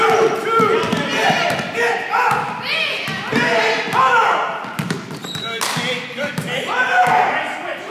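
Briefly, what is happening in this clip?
A basketball bouncing on a hardwood gym floor in short sharp knocks, with indistinct voices of players and spectators talking and calling out over it in a large hall.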